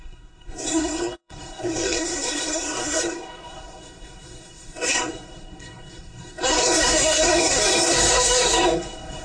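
Union Pacific diesel locomotive's multi-note air horn sounded for a grade crossing: long blasts, a short one, then a final long blast, the last the loudest, over the low rumble of the approaching train.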